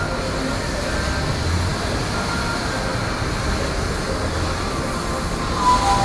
Kniewska TR, Szczecin, Poland
Small factory ambiance.